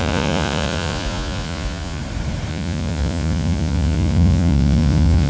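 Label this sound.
ocean waves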